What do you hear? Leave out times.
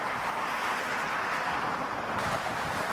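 Steady road traffic noise: cars passing continuously on a bridge roadway.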